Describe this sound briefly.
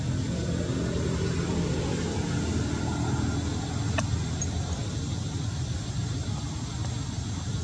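Indistinct voices talking over a steady low rumble, with a thin steady high tone running through.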